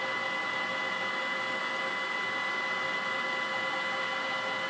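Fryer ET-18 CNC lathe spindle running steadily at about 1,000 RPM: an even whine of several steady tones over a hiss of machine noise.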